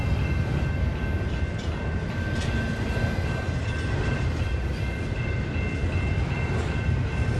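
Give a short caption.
Double-stack intermodal well cars rolling past on jointed track: a steady, loud rumble of steel wheels on rail.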